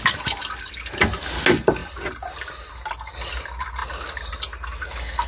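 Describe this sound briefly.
Sharp metal clanks and knocks of a long wrench working the engine oil filter loose.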